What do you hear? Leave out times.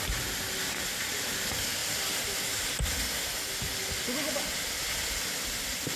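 Pickaxe striking stony ground.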